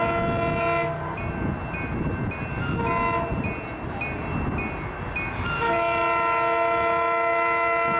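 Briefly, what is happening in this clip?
Commuter train horn sounding a chord of several notes from the leading cab car: two long blasts, a short one and a final long one, the grade-crossing signal pattern. Under the horn the train rumbles along the track as it approaches.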